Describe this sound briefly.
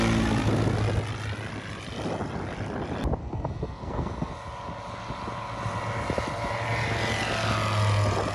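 Propeller-driven light airplanes going by under engine power, one pass after another, the engine pitch dropping as an airplane passes. The sound changes abruptly several times as it jumps from one pass to the next.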